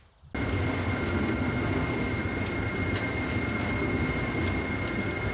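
Ribbon blender running with its three-phase electric motor driving the mixer, churning mushroom substrate. A steady high whine sits over a low, even rumble, and the sound starts abruptly about half a second in.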